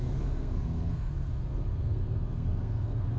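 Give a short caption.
Audi S3 (8Y) 2.0-litre turbocharged four-cylinder with an aftermarket 4-inch downpipe, heard from inside the cabin accelerating with its exhaust valves open in dynamic mode. The engine note rises in pitch as the automatic gearbox shifts itself just above 3,000 rpm.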